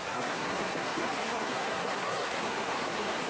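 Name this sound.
stream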